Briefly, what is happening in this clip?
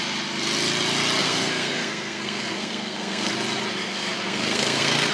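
Engine of a homemade helicopter running with its rotor turning; the revs rise and fall several times.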